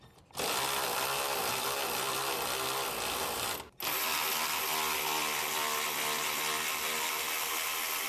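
Cordless electric ratchet spinning a 13 mm socket to back off the nuts holding an active air dam motor to its studs. A few clicks as it is set on, then a steady motor whir in two long runs, broken by a short pause about three and a half seconds in.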